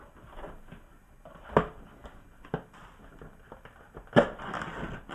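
A knife cutting open a cardboard box and the flaps being handled: scraping and rustling with small ticks, and two sharp knocks, the louder about four seconds in.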